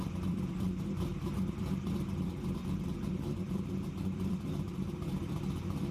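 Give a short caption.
Corvette C5's LS1 V8 with a BTR Stage 3 cam, through Speed Engineering headers, an X-pipe and a Borla S-type axle-back exhaust, idling steadily, heard at the exhaust tips.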